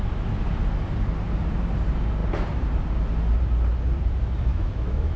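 Steady low rumble of wind and riding noise on a bike-mounted GoPro microphone, with one short click about two and a half seconds in.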